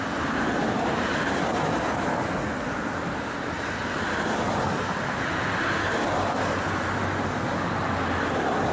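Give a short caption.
Outdoor city noise of gusting wind and road traffic.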